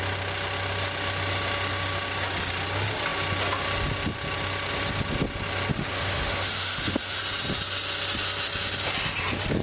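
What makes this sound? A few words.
bulldozer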